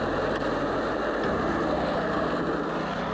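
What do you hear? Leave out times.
Skateboard wheels rolling over rough asphalt: a steady, gritty rumble.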